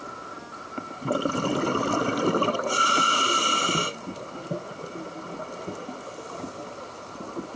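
A diver's scuba regulator heard underwater: a stretch of bubbling exhaust starting about a second in, then a short, loud hiss of air through the regulator, followed by quieter water noise.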